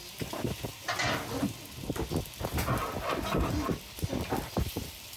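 Wooden takoyaki picks clicking, knocking and scraping irregularly against a cast-iron takoyaki pan as the balls are turned, with one longer, louder scrape about a second in.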